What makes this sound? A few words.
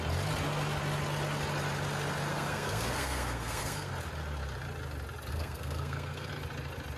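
tractor engine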